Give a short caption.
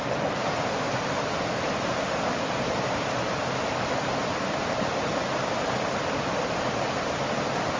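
Steady rushing of a small waterfall spilling into a rocky stream pool.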